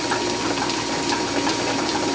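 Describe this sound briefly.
Metal lathe running while a twist drill in the tailstock drill chuck bores a 5/16-inch hole into metal bar stock held in the spinning chuck: a steady machine hum with a faint constant whine.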